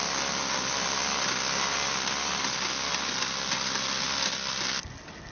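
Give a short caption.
Small single-stage snowblower engine running steadily as it clears snow.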